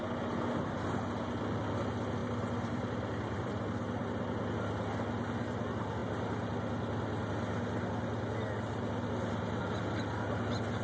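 A boat's engine running at a steady low hum, over a constant rush of water.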